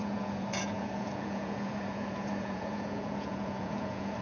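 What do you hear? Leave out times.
A steady low hum with an even hiss from a noodle wok simmering on a gas stove.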